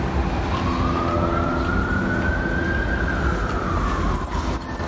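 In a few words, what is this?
siren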